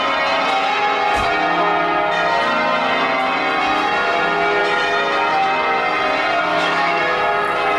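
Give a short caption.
Change ringing on Liverpool Cathedral's ring of thirteen bells, with an 82 cwt tenor in A-flat, heard from outside below the tower. The bells strike one after another in a continuous, even stream of overlapping tones.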